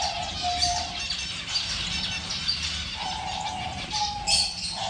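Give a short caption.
A flock of zebra finches calling in quick, high, nasal chirps.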